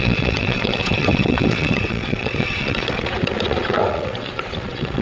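Mountain bike rattling and jolting over a rough dirt trail. A handful of sharp clanks come a little past halfway, the loudest about four seconds in, ringing briefly.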